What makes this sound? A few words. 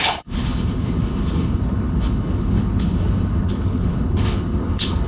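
footsteps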